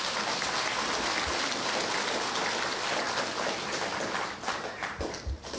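Audience applauding steadily, the clapping thinning and dying away near the end.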